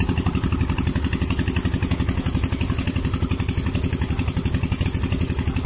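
A small engine running steadily at a low, even speed, with a rapid regular chugging pulse.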